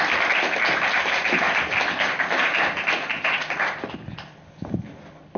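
Audience applauding, dying away about four seconds in, then a couple of light knocks.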